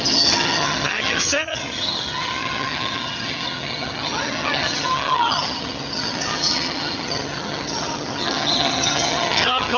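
Basketball game on a hardwood gym court: a ball bouncing and sneakers squeaking in quick bursts, about a second in and again near the end, over the echoing voices of players and spectators.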